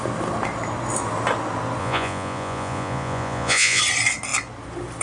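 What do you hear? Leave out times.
Chunks of raw mango sliding and scraping across a steel plate as a hand pushes them off into a glass bowl, with scattered clinks of metal on glass.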